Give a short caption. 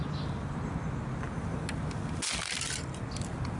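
A model toy car being crushed under Nike Air Max 90 trainers, its body cracking and snapping. There are a few single sharp cracks in the first part.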